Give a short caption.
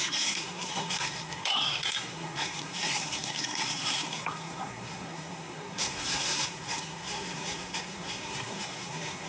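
Kitchen knife slicing red onion on a plastic cutting board.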